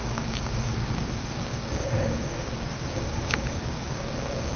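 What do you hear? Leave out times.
Crickets trilling steadily in one high, unbroken tone.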